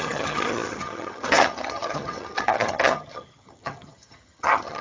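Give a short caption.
A puppy barking and yapping in play, with sharp knocks and clatters from a dish being pushed and dropped on a wooden floor.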